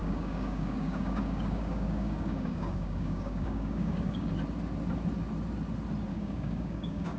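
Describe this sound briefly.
JCB backhoe loader's diesel engine running as the machine drives slowly over a dirt road, its note shifting up and down.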